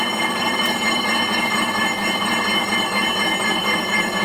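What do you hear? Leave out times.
Stationary exercise bike's flywheel whirring steadily under continuous pedalling, growing gradually louder.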